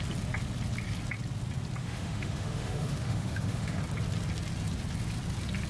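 Battered fritters deep-frying in a large wok of hot oil: a dense, steady sizzle full of small crackling pops, over a low steady hum.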